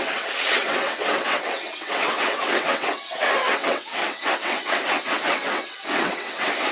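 Hands rubbing and sweeping rice flour across a woven bamboo tray, a quick, repeated dry scratching and rustling.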